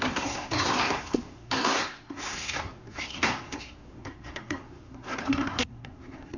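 Plastic LEGO bricks being handled and fitted together: irregular rubbing and clattering with a sharp click near the end.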